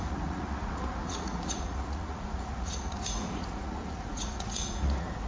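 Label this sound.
scissors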